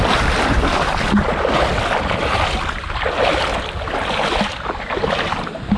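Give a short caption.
Shallow seawater sloshing and splashing close to the microphone, uneven and continuous.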